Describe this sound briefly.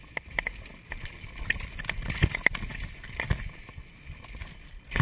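Mountain bike riding fast over a dirt singletrack: wind rumbling on the microphone, tyres running on dirt, and frequent knocks and rattles as the bike hits bumps.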